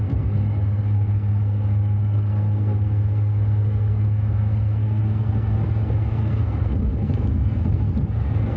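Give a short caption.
Car on the move with a steady low engine and road drone.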